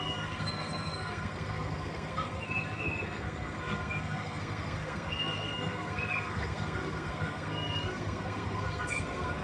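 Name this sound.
freight train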